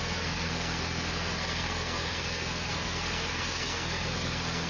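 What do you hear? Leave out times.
Steady low mechanical hum over a light hiss, even throughout.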